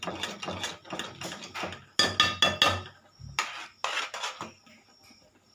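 Metal ladle clinking and scraping against a steel pot while mashing cooked moong dal, with a run of sharper, ringing clanks about two seconds in. A dull thud and a short scrape follow around four seconds, then it goes quiet.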